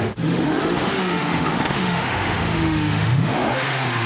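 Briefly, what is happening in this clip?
Supercar engines revving and accelerating hard in several short cuts, the pitch climbing and dropping again with each rev and gear change.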